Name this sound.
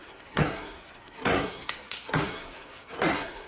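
bangs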